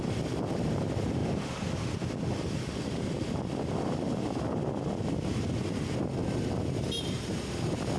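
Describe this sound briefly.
Wind buffeting a helmet headset microphone on a moving motorcycle: a loud, unsteady rushing noise.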